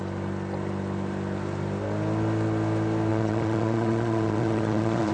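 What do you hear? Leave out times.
Boat motor accelerating as the boat gets under way.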